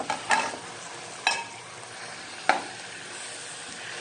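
Raw chicken pieces sizzling as they go into hot oil with sautéed onions and garlic in a metal frying pan. A metal spatula knocks sharply against the pan a few times as the pieces are stirred, and the sizzling grows steadier toward the end.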